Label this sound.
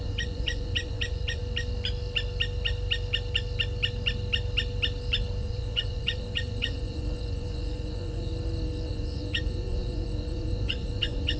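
animal call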